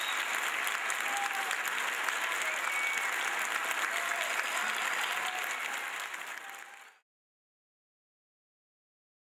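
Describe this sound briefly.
Audience and choir applauding steadily, with voices calling out over the clapping.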